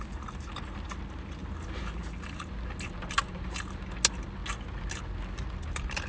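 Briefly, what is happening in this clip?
A man chewing a mouthful of steamed pizza bun close to the microphone, with scattered small wet mouth clicks and smacks over a low steady hum.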